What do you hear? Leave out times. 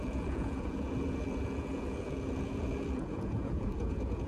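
Motorcycle engine running steadily on the move, with a heavy low rumble of road and traffic noise.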